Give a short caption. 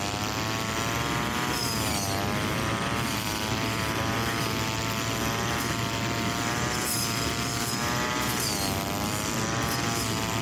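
Brush cutter running continuously while cutting grass, a steady buzz whose pitch wavers up and down throughout.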